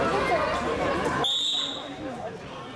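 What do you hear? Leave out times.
Spectators' chatter.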